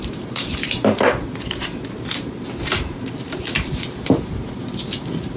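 Scissors snipping and construction paper rustling: a string of short, sharp snips and crinkles, loudest about a second in and again near the end.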